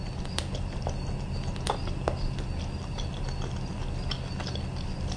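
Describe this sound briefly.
Close-miked chewing of soft boiled banana: scattered wet mouth clicks and smacks over a steady low hum.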